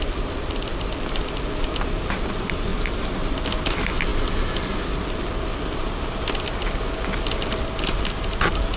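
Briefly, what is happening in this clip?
Wind and road noise from riding a bicycle.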